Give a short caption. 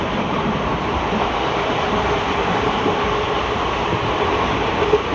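Wheels of an ICF passenger coach running over the rails at speed, heard from inside the coach.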